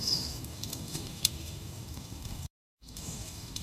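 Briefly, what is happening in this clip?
Songbirds singing: short whistled notes and a louder trilling phrase that comes back several times.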